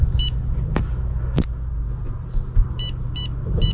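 Touchscreen control panel of a ThermoTec heat pump beeping as an unlock code is keyed in: one short beep, then three quick beeps near the end. Two sharp clicks fall in between, over the unit's steady low hum.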